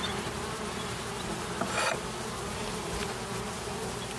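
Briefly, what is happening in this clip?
Honeybees buzzing steadily around a wooden hive.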